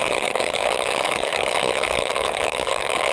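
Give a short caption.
Steady rush of wind on the camera mic and roar of urethane wheels rolling on asphalt as a downhill gravity board descends at speed, near 50 mph.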